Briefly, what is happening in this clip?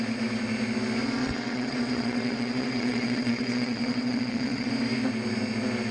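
A homemade tricopter's three electric motors and propellers running steadily in flight, heard close from the onboard camera. The drone holds a constant pitch.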